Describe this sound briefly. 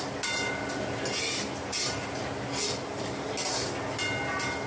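A spoon scraping and knocking against a metal kadhai while semolina is stirred and roasted in ghee. Repeated irregular clinks, many with a short metallic ring, over a steady low rumble.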